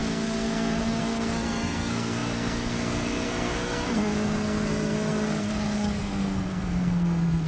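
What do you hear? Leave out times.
Race car engine heard from inside the cockpit at speed on track.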